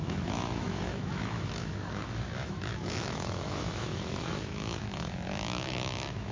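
Several underbone racing motorcycles revving hard on a dirt motocross track. Their engine pitch rises and falls as the riders work the throttle.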